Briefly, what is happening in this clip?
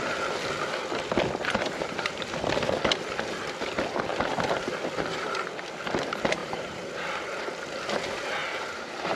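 Mountain bike riding down a rough trail: steady tyre rolling noise with frequent rattles and knocks from the bike over bumps.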